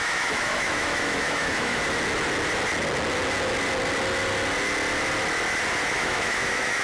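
Super late model dirt race car's V8 engine running hard at race speed, heard from inside the car over loud wind and track noise. The engine note wavers up and down in pitch, shifting around the middle as the car works through a turn.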